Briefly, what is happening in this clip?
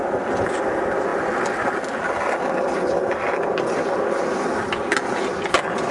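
Skateboard on concrete.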